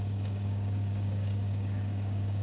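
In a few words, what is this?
electrical hum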